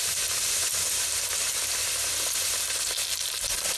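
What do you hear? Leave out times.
A breaded chicken piece deep-frying in hot oil in a stainless steel pot.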